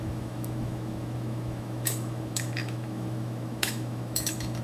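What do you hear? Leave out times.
Pliers clinking against the metal posts and mounting bracket of a Koolance CPU water block as the posts are tightened: a scattered series of sharp metal clicks.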